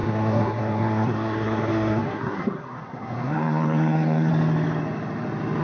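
2006 Dodge Ram's 5.9 Cummins common-rail turbo-diesel, heard from inside the cab while driving, breathing through a single uni stack. A steady engine drone pulls, drops away briefly about two seconds in as a gear is shifted, then pulls again louder at a higher pitch.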